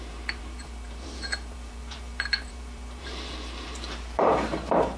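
Cast crank being tried onto the ground end of a grinder axle: a few small metallic clinks as the parts touch, then three heavier knocks near the end.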